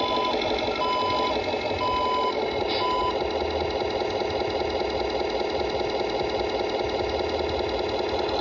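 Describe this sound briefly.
Tamiya Scania 770 RC truck's sound unit playing a simulated diesel engine running, thin and without much bass through its small speaker.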